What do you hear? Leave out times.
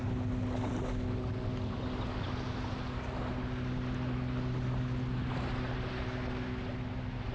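An engine running steadily at one unchanging pitch, over the wash of surf and wind.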